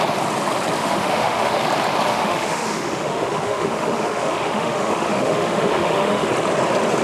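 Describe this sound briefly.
Steady rush of a stream's running water.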